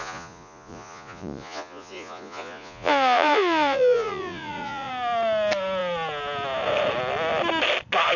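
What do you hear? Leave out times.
Skateboard wheels rolling on concrete, with sharp clacks as the board is popped and lands during flat-ground tricks.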